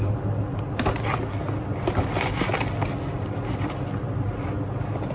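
Ground coffee being spooned out of a crinkly paper coffee bag into a glass French press: a run of small crackling rustles and clicks starting about half a second in and lasting about two seconds.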